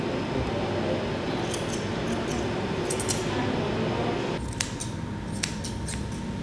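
Steel grooming shears snipping a Lhasa apso's facial hair: short crisp snips in small clusters of two or three. They sound over a steady background hiss that cuts off abruptly a little past halfway.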